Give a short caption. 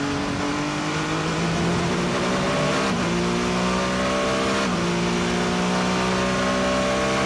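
The SMP Racing BR1 LMP1 prototype's AER twin-turbo V6 at racing speed, heard from inside the cockpit.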